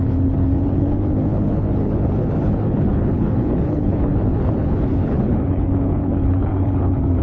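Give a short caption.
Jet ski engine running under way, its note wavering up and down a few times, with wind buffeting the microphone.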